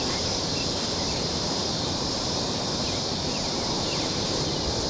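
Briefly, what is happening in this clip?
Evening insect chorus of crickets: a steady, faint, high trill.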